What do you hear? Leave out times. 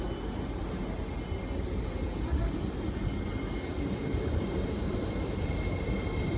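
LNER Class 801 Azuma electric train pulling away: a steady high whine over a rumble that grows slowly louder as the train moves past.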